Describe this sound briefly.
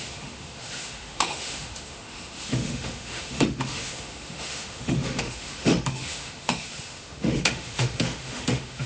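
Metal ladle scraping and clanking against a carbon-steel wok as scrambled eggs and shredded leek are stir-fried, with sizzling underneath.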